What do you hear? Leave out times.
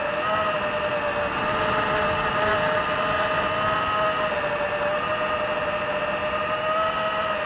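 FPV quadcopter's brushless motors whining as it flies.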